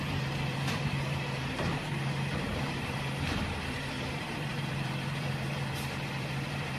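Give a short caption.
A Freightliner M2 garbage truck's diesel engine runs with a steady hum.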